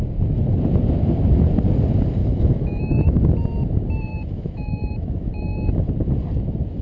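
Wind buffeting the microphone in flight. About two and a half seconds in, a paragliding variometer gives five short, evenly pitched beeps, roughly two a second, the tone it makes when the glider is climbing in lift.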